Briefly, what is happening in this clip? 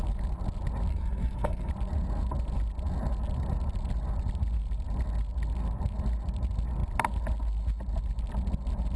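Wind buffeting the microphone of a camera riding along on a road bicycle, a steady low rumble mixed with tyre and road noise, with a few brief clicks.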